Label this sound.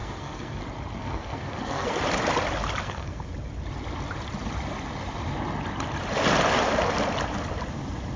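sea waves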